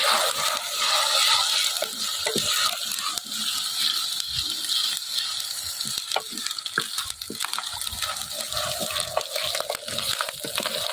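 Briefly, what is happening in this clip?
Chopped onions frying in hot oil in a clay pot, sizzling loudly.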